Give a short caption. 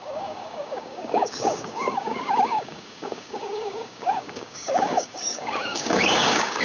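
Radio-controlled off-road truck driving through mud close by.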